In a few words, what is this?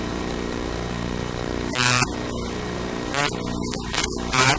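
electrical hum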